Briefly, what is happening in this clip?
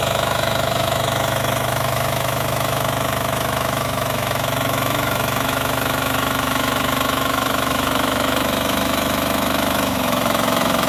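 Small red single-cylinder air-cooled diesel engine of a homemade 4x4 tractor running steadily.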